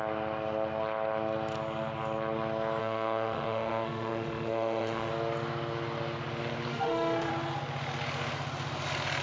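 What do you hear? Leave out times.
Air Tractor AT-402B agricultural plane's PT6A turboprop engine and propeller droning as it flies low overhead.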